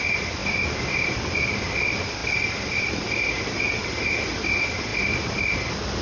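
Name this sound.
cricket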